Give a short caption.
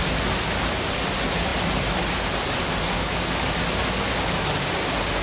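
Water gushing and spraying down among pipes and hoses and splashing onto the floor below: a loud, steady rush.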